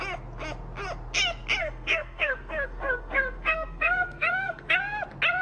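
French bulldog puppy yelping in a quick string of short cries that rise and fall in pitch, about three a second. Toward the end the cries grow longer and more drawn-out, like a little howl.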